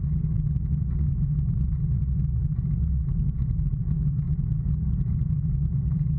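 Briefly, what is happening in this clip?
Steady, muffled low rumble of wind and road noise on a handlebar-mounted action camera during a bicycle ride on rough asphalt.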